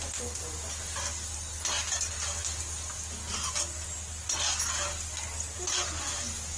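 Steel skimmer clinking and scraping against a non-stick wok while lifting fried shredded potato out of hot oil, with about five sharp clinks, and the oil sizzling faintly. A steady low hum runs underneath.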